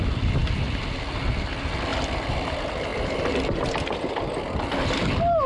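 Mountain bike riding down a bumpy dirt trail, heard from a handlebar-mounted action camera. Wind rumbles steadily on the microphone while the bike rattles over the bumps, with a few sharper knocks around four to five seconds in.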